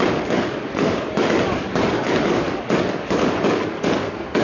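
Fireworks display firing a rapid salvo of shots: sharp bangs about two or three a second, each ringing out briefly, as green stars and silver comet trails go up.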